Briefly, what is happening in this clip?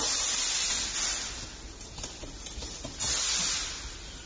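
Steady high hiss of slip solution being sprayed for window-tint film.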